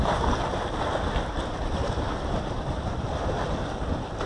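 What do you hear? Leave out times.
Wind buffeting the microphone: a steady, uneven rushing rumble with no distinct events.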